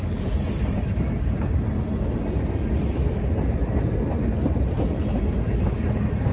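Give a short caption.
Freight train cars (covered hoppers, tank cars and boxcars) rolling slowly past, a steady rumble and clatter of steel wheels on the rails.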